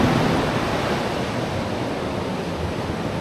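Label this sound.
ocean waves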